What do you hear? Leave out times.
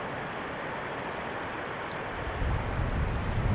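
Mountain stream flowing with a steady rush.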